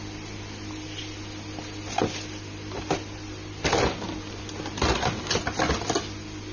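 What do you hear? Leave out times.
Hard plastic parts of a basket rack knocking and clicking as they are handled and fitted together, in scattered single knocks.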